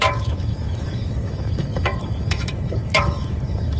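Scattered sharp knocks and slaps of caught fish being handled and sorted, wet fish slipping and hitting the container. The two loudest knocks come about a quarter of a second in and about three seconds in, with fainter taps between.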